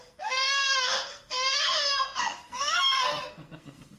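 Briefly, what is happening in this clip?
Baby fussing: four short, high, wavering whiny cries in a row.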